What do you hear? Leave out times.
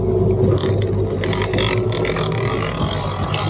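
Boat engine running steadily at slow trolling speed, a low drone.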